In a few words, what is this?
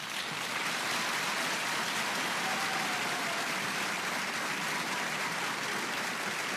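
applause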